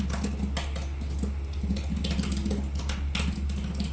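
Typing on a computer keyboard: quick, irregular key clicks, over a low steady hum.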